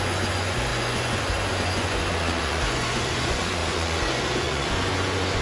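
Wood-Mizer LT40 portable band sawmill running under load, its band blade cutting through a walnut log. A steady engine hum sits under an even, unbroken sawing noise.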